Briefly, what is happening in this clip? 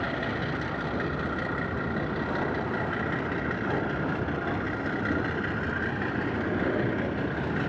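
Freight train hopper wagons rolling past: a steady rumble of steel wheels on the rails with a continuous high metallic squeal.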